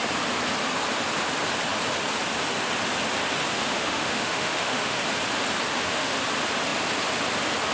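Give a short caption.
Waterfall pouring over rock ledges into whitewater: a steady, even rush of water.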